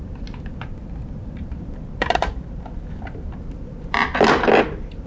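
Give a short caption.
Plastic clicks and clatter as a DIN-rail electricity meter is handled and pressed onto the metal DIN rail in a plastic enclosure, its spring-loaded clip latching.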